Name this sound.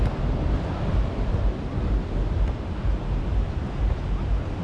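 airplane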